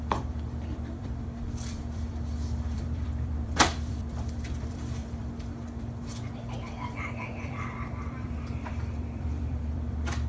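Jigsaw puzzle pieces clicking and tapping as they are handled and pressed into place: a few light clicks, with one sharp click about four seconds in. A steady low hum runs underneath.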